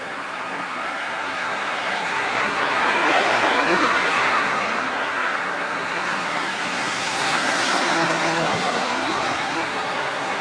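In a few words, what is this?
router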